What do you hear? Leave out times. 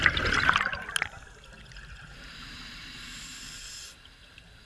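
Scuba regulator breathing recorded underwater.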